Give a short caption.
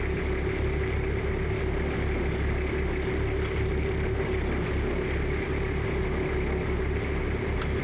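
Fishing boat's engine running steadily: a loud, even low rumble with a steady hum over it.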